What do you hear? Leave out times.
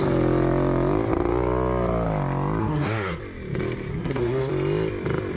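Yamaha two-stroke dirt bike engine revving hard under acceleration, pitch climbing and falling again and again with throttle and gear changes as the rider accelerates and lifts the front wheel in a wheelie.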